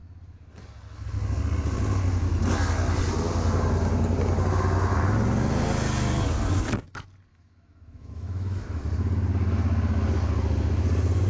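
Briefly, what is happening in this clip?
ATV engine running while riding through mud.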